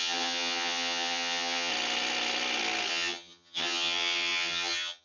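Flex 24V brushless impact driver on its top speed driving a half-inch twist bit into a wooden post, slowing a little under the load. It runs steadily for about three and a half seconds, stops briefly, then runs again for about another second and a half.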